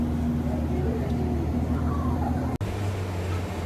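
Steady interior running noise of a moving road vehicle, a low hum with a held tone. About three seconds in it cuts suddenly to the steady low hum inside a light rail car.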